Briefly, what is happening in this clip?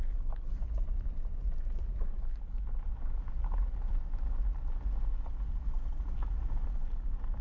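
A vehicle driving slowly on a gravel road, heard from inside: a steady low rumble of engine and tyres.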